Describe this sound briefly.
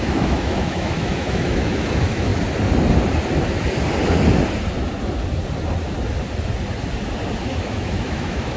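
Rough sea surf breaking and washing up a sandy beach, with wind rumbling on the microphone.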